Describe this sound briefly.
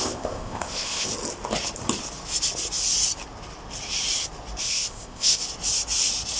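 A cloth rubbed up and down a steel crowbar forged from a car spring: a string of short hissing wiping strokes.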